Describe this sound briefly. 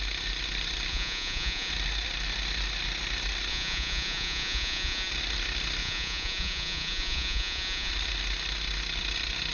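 Junior sprint car engine running hard at racing speed, a steady, rapid rattling drone that dips briefly a few times.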